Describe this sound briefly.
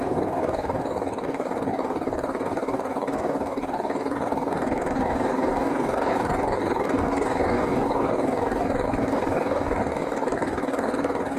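Enduro motorcycle engine running steadily while the bike rides up a rocky dirt track, heard from a camera mounted on the motorcycle.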